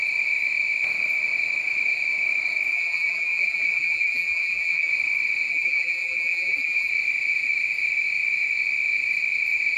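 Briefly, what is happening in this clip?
Crickets chirping together in one steady, unbroken high-pitched trill.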